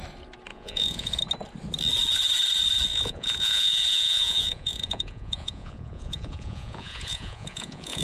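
Spinning fishing reel being cranked, its gears giving a steady high whir that comes in about half a second in, is strongest for a few seconds, fades, and returns briefly near the end.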